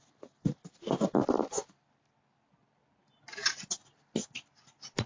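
Handling noise from the phone doing the filming: scattered scrapes and rustles, loudest about a second in, then another short burst about three seconds in and two sharp clicks near the end.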